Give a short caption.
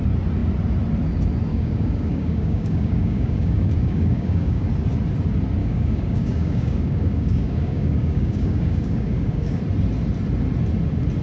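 A machine running steadily, with a deep hum.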